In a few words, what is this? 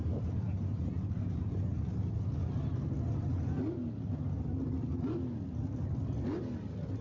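race car engine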